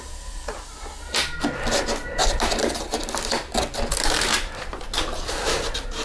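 A hand rubbing and sweeping across the freshly cut top of Styrodur foam blocks: a scratchy rustling in uneven strokes that starts about a second in.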